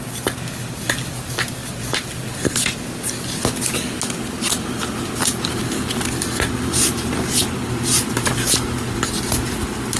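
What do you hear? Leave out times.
A small spiral-bound Blue's Clues notebook with a red plastic coil being handled up close: irregular sharp clicks and taps from the coil and pages, with soft paper rustling.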